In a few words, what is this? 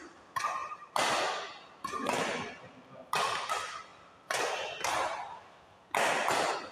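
badminton racket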